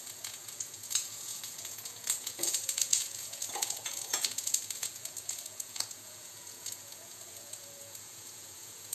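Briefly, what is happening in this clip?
Aloo-makhana tikkis sizzling as they shallow-fry in desi ghee on a nonstick tawa, with light clicks and scrapes from a spoon and spatula against the pan.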